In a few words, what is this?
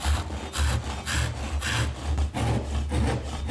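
hand saw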